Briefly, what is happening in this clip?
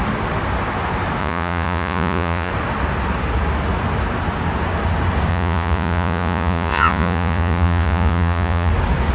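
City street traffic heard from above.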